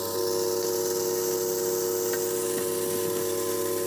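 Electric motor of a household atta chakki (flour mill) running at full speed, a steady high whine over a rushing hiss of air.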